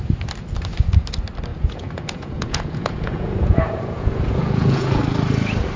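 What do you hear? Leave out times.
Footsteps on gravel and grass, a scatter of light crunches and taps.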